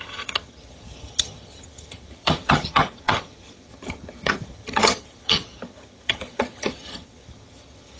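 Light plastic clicks and taps at irregular intervals, bunched about two and a half seconds in and again around five seconds: Playmobil figures and toy pieces being handled and set down.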